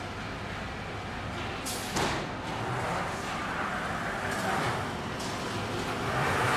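Panel-processing machinery on a melamine MDF production line, running with a steady mechanical din. One sudden sharp, loud bang-like noise about one and a half seconds in.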